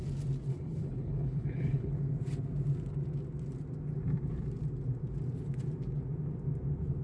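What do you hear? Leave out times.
Steady engine and tyre rumble of a small car driving along a road, heard from inside the cabin.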